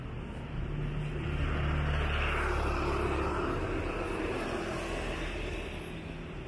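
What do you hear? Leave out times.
Street traffic: road vehicles passing one after another over a steady low engine hum.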